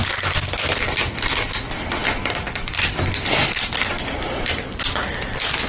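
A Paqui One Chip Challenge chip pouch crinkling as it is handled and pulled open by hand, with irregular crackles throughout that grow a little louder near the end.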